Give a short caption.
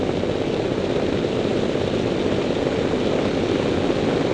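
Paramotor engine and propeller running steadily in flight, a constant loud drone.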